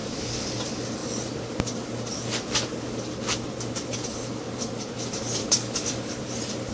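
Light, scattered scratching and rustling from a dog and a pet rat at the rat's wire cage, with one sharp click about two seconds in. A steady low hum runs underneath.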